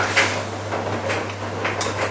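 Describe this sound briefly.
A loaded hiking backpack being handled to hook it onto a hand-held scale: fabric rustling and scattered small clicks and knocks from straps and buckles, under a low steady hum.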